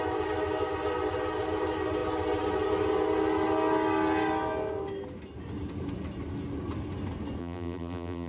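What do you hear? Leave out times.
Diesel freight locomotive's air horn sounding the grade-crossing signal as the train approaches: two long blasts, a short one and a final long one. After the last blast the locomotives' diesel engines and the wheels on the rails run past steadily.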